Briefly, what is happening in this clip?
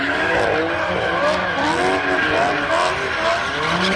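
Cars drifting on a skid pad: engines revving up and down again and again while the tyres squeal in a long, steady screech.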